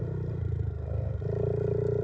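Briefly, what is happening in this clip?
Honda CRF50 pit bike's small single-cylinder four-stroke engine revving up and down as it is ridden around a dirt track, rising and falling with the throttle.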